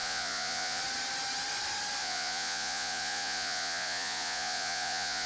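GEPRC Cinelog 35 cinewhoop FPV drone's motors and propellers whining loudly in flight, the pitch rising and falling a little with the throttle.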